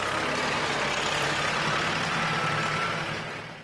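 Kubota loader tractor's diesel engine running steadily close by, fading out near the end.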